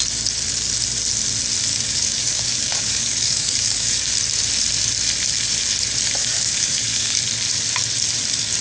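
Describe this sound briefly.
Garlic, onion, tomato and shrimp sizzling steadily in hot oil in a pan while being sautéed, with a spatula stirring and scraping and clicking against the pan now and then.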